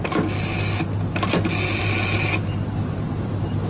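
Telephone being dialled: two short mechanical whirring spells, each starting with a click, the second ending a little over halfway through.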